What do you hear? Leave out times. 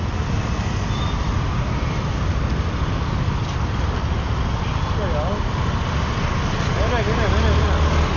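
Motor scooter being ridden through dense street traffic: its small engine running under throttle amid the steady noise of surrounding scooters and cars.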